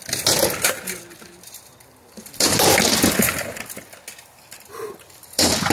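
Armoured combat: rattan weapons striking shields and armour, with the clatter of mail and steel plate. There are three flurries of blows, about half a second in, the loudest about three seconds in, and another near the end.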